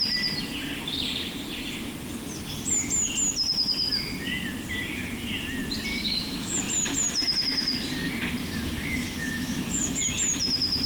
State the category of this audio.
Soundscapes > Nature